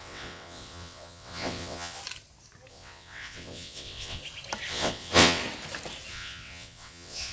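Long-tailed macaques calling at close range in short, uneven bursts, the loudest about five and a half seconds in.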